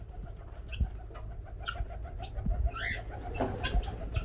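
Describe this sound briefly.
Pigeons cooing in two long rolling, rapidly pulsing phrases, with short high chirps from small birds scattered through. A few loud low thumps.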